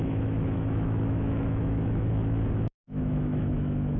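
Honda PCX scooter's single-cylinder engine running steadily at cruising speed through an aftermarket racing exhaust, with rushing road and wind noise. The sound cuts out for a moment about three seconds in and comes back at a slightly different engine pitch.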